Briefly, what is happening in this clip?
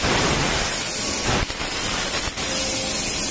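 3 kW fiber laser tube-cutting machine running: a steady hiss.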